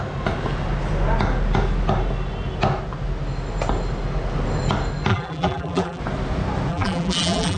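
Butcher's cleaver chopping beef on a wooden block, sharp irregular chops about two a second, over a steady low hum.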